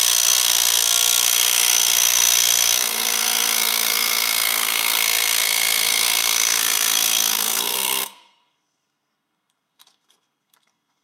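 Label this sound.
power tool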